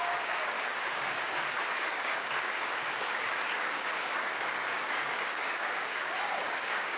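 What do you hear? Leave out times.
Audience applauding steadily after a talk, starting just after the last words, with a few brief whoops over the clapping.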